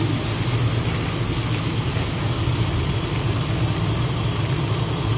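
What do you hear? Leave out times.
A steady low hum with a faint hiss over it.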